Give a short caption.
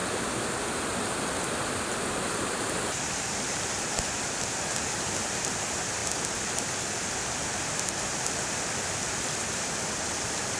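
Fast mountain river rushing over rocks.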